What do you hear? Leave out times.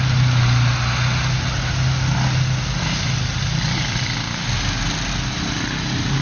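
Steady outdoor city ambience: a low engine-like hum under a broad hiss, with faint voices.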